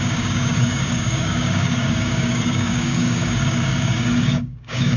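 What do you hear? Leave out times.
Bosch cordless drill boring a shallow hole into a plywood boat transom with a Forstner bit.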